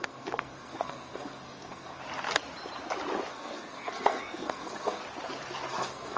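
Water splashing and trickling in shallow water, with many small irregular splashes and two sharper knocks, about two and four seconds in.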